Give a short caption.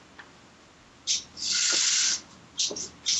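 A window being closed: scattered light clicks and knocks.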